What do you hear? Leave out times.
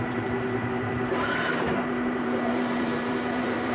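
Hitachi Seiki HiTec-Turn 20S III CNC lathe running through a program with no tooling: a steady machine hum and whine.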